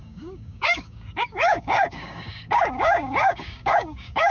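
A dog barking inside a car: about ten short, high yappy barks in quick runs, each rising and falling in pitch.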